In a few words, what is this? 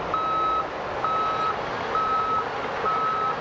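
backup alarm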